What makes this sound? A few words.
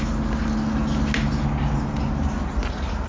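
strawberry picking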